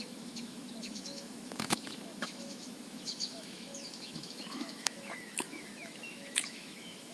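Small birds chirping and trilling, with a few gliding calls, over a quiet outdoor background. Sharp clicks come now and then.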